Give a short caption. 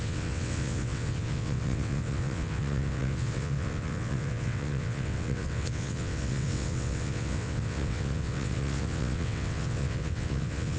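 Steady, loud low rumble of riding through traffic on a two-wheeler: wind buffeting the microphone over road and engine noise, with a hiss above it.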